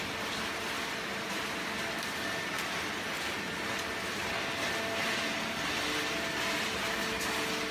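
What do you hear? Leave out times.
Fully automatic horizontal hydraulic waste paper baler running: a steady hum from its hydraulic power unit over a loud, even mechanical noise.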